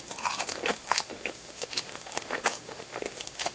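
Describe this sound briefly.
Close-miked chewing and biting of butter-fried daifuku mochi, sticky rice cake with a browned fried crust, making dense wet mouth clicks throughout.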